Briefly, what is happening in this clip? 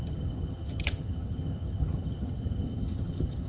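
Sugar glider nibbling and chewing small bits of food: a run of faint, crisp clicks over a steady low hum.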